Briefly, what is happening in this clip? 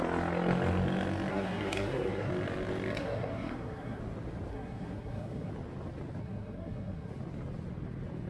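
Honda GTR 150's small single-cylinder engine pulling up through the gears on the road.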